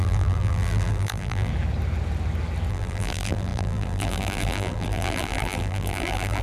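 Low, steady hum of a fishing boat's electric trolling motor running. A sharp click comes about a second in, after which the motor runs a little quieter.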